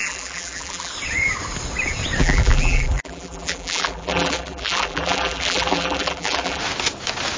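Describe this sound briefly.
Outdoor ambience of birds chirping and insects buzzing, in two segments, with a low rumble just before the change.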